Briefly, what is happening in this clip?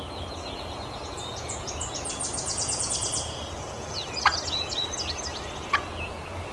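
Young wild hen turkey clucking.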